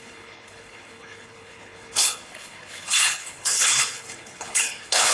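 Metal kitchen utensils and pans clattering: a quick series of loud knocks and short scrapes, starting about one and a half seconds in and over within a few seconds.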